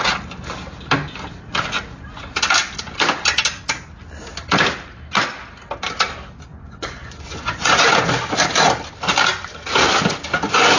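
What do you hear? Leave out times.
Hard pieces of a broken-up TV clattering, knocking and scraping as they are handled and struck.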